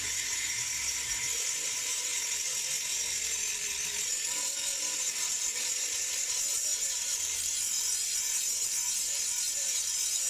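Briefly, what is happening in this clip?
Electric angle grinder with an abrasive disc grinding the rusty steel blade of an old meat cleaver.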